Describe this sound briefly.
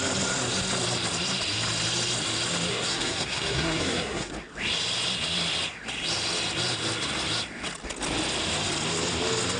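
Petrol line trimmer running at high revs, its nylon line cutting long grass along the edge of a concrete path. The engine pitch wavers and the throttle eases off briefly several times before revving up again.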